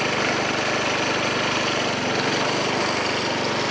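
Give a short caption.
Engine of a 1970 Sears Suburban 12 garden tractor running steadily while the tractor drives and works its front loader in wet snow.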